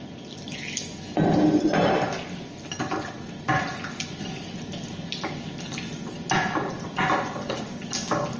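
Hands squishing and turning raw tilapia pieces in cooking wine and salt in a ceramic bowl: wet sloshing, louder about one and a half seconds in, with several sharp clicks of fingers or fish against the bowl later on.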